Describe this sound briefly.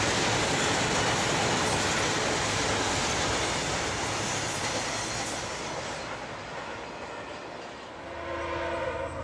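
Double-stack intermodal freight cars rumbling and clattering past on the rails.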